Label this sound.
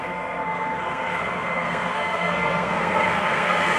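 model train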